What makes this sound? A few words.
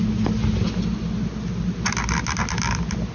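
pen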